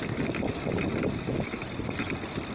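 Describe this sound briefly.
Wind noise on the microphone of a camera riding on a moving bicycle.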